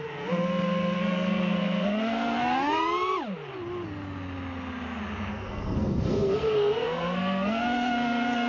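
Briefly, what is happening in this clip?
FPV quadcopter's brushless motors and propellers whining, the pitch climbing sharply with each throttle punch and falling back, about a dozen times.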